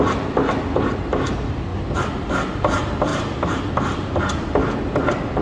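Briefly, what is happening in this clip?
A wooden bed slat rubbed and pushed against a flat work surface.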